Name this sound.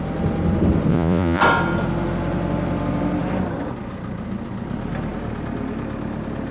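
sledgehammer, telehandler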